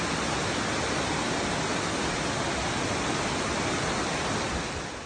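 Heavy rain pouring down in a steady hiss, fading out about a second before the end.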